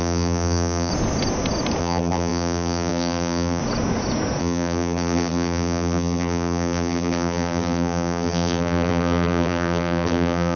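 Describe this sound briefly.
Steady low background noise of open water.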